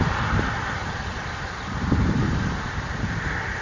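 Steady outdoor background noise, a low rumble with a hiss and no distinct events.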